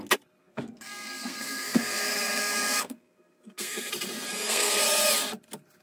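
Cordless drill motor whirring in three bursts, the middle one the longest, while drilling and driving a screw at an angle into pine boards.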